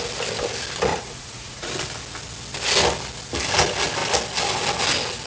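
Fries being stirred with tongs in a deep fryer's raised wire basket: quiet rustling and light metal clinks, in a few short bursts about a second in, around three seconds in and again just after.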